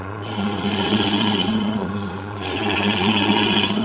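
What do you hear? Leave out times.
Hook tool cutting into the inside of a spinning wooden workpiece on a lathe.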